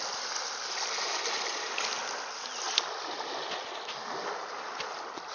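Small lake waves washing and lapping over the stones of a rocky shore: a steady rushing wash with small splashes and clicks of water among the pebbles, and one sharper click about two and a half seconds in.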